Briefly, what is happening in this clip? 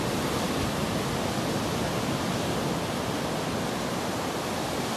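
Small sea waves breaking and washing up a sandy beach.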